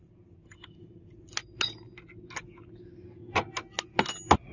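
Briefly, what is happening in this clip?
Angle grinder with an abrasive cut-off disc cutting a steel blade blank.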